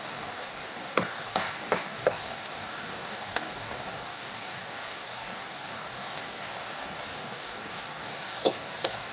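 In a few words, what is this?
wood chopping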